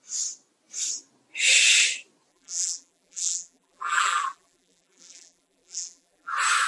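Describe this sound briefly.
A woman's forceful exhalations in time with Pilates side kicks.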